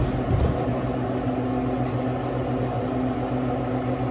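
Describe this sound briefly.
A steady low electrical hum with a few even overtones, from a running kitchen fan or appliance motor. A few soft knocks come through it.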